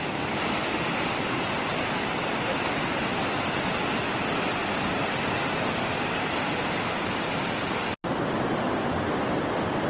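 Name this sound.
floodwater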